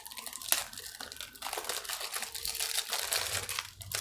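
Plastic wrapping being picked at and torn off a deck of playing cards by hand: a run of crinkling and crackling with a few sharp clicks.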